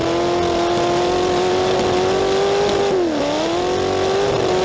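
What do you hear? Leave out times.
Full-size demolition derby car's engine, exhaust stacks open through the hood, revving hard.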